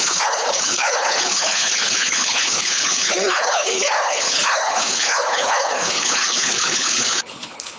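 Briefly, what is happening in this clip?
A dog whining and yipping in short rising and falling cries over steady background noise.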